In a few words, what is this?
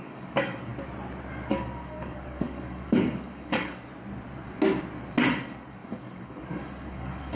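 rolling pin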